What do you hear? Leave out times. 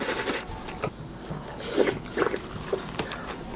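Loud, hissing slurps as saucy food is sucked off a spoon, so strong the caption likens it to a vacuum cleaner.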